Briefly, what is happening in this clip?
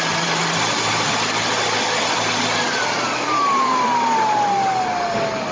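Shini vacuum loader's brushed fan motor switched on.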